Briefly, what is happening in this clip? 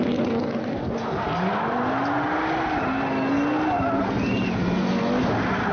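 Audi Quattro rally car's turbocharged five-cylinder engine being driven hard, its revs climbing and dropping again and again through corners, with tyres skidding on tarmac.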